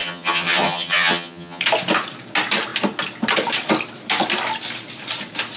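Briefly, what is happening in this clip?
A husky puppy splashing and pawing at the water in a pet drinking fountain.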